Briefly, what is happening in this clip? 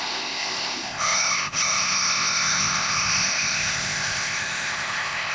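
Toy remote-control excavator's small electric motors whining as the arm and bucket move, the pitch dipping and rising at each start and stop.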